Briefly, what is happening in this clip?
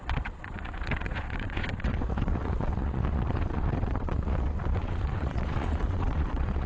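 Motorcycle on the move: a steady engine hum and road noise.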